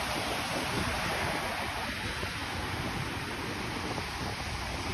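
Ocean surf breaking and washing in the shallows as a steady rush, with wind buffeting the microphone in an uneven low rumble.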